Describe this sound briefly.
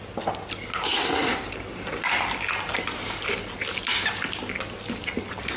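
Close-up eating sounds: chewing a mouthful of braised beef brisket and rice, with a wooden spoon clicking and scraping against a stainless steel bowl.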